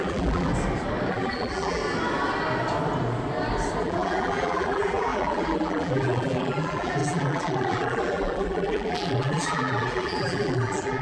ZKM Museum
children at the intrance hall of the museum and sound of the installation of Alvin Lucier I ma sitting in the room
Karlsruhe, Germany, 4 November